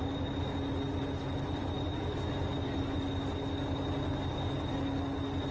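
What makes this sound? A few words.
diesel train engine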